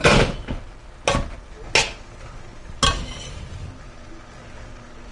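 Metal spatula scraping and knocking against a stainless steel wok as stir-fry vegetables are tossed: four sharp strokes about a second apart, the first the loudest, over a light sizzle of the vegetables frying.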